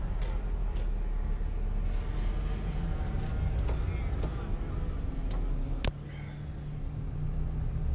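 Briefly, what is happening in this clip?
Volkswagen Mk5 GTI's 2.0-litre turbocharged four-cylinder engine running at low revs as the car creeps along, heard from inside the cabin.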